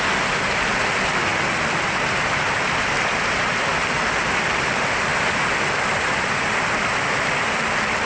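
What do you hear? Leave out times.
Floodwater of a swollen, muddy river rushing over rocks in shallow rapids: a steady, unbroken rush of water.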